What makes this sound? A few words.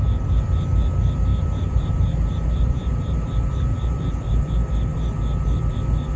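insects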